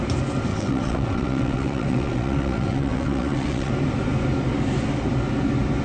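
Isuzu 1.9-litre diesel with a twin-turbo kit, heard from inside the cab while driving at light throttle: a steady low engine and road rumble with no revving.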